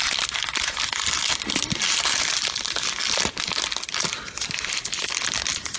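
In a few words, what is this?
paper wrapper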